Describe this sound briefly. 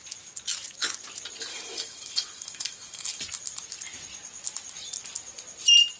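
A ring-necked parakeet biting and crunching a piece of food held in its foot: a run of small, irregular clicks and crunches.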